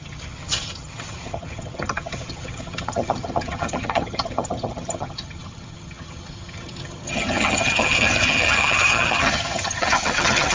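Water pouring and trickling through a garden hose and clear tubing as a brass hose valve is opened gradually to backflush a car heater core. The flow gets louder about seven seconds in, with a steady hiss.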